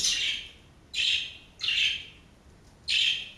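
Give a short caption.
Pet budgerigars calling.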